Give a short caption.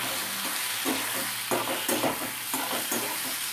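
Metal spatula stirring and scraping potato cubes and freshly added tomato paste around a metal pan, with repeated scraping strokes over a steady sizzle of hot oil.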